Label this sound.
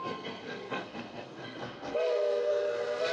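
steam whistle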